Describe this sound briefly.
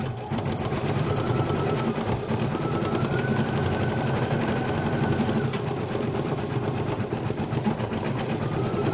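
Brother BP1530L computerized embroidery machine stitching with rapid, even needle strokes.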